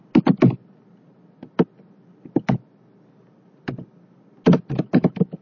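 Typing on a computer keyboard: irregular bursts of keystrokes, a few keys at a time with short pauses between, then a quicker run of keys near the end.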